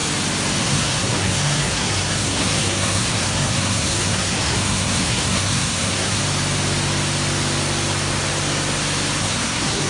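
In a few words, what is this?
pressure washer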